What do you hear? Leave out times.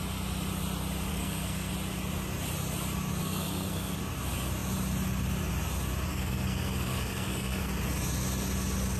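Pressure washer running steadily, the engine's hum under the hiss of the high-pressure water spray.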